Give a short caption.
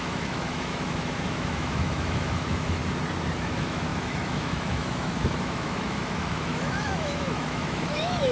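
Steady low motor hum.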